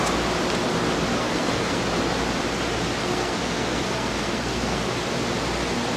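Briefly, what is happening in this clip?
Steady, even hiss of background room noise.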